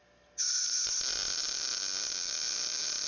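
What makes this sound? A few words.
MIG welder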